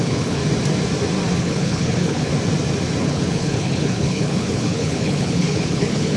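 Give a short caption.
Steady running noise inside a moving tram, with a constant low hum.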